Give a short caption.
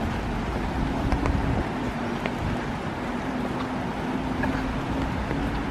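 Steady rain falling on forest foliage and a wet boardwalk, an even hiss with scattered faint drips and a faint low hum underneath.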